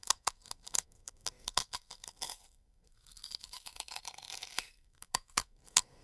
Chomping on celery. Most of the breathing and chewing have been edited out. Enjoy!